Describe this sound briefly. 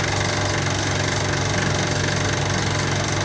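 Cine film projector running steadily: a low, even mechanical hum with a fine running rattle.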